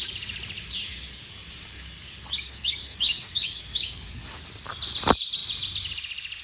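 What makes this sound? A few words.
bird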